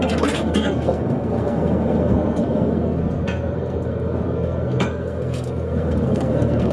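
Fishing trawler's engine running with a steady drone while the net is hauled in, with several sharp metallic clinks and knocks, some ringing briefly.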